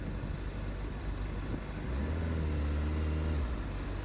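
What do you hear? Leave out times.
Sportbike engine pulling and easing off through the gears. Its pitch rises on each pull and drops at each shift, over wind noise.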